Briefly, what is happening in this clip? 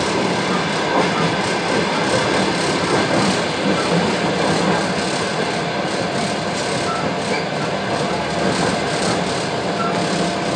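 Passenger train running, heard from inside the carriage: a steady rumble of wheels on track with a few sharp knocks.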